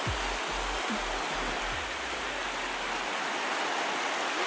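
Ocean surf breaking and washing in a steady rush of noise.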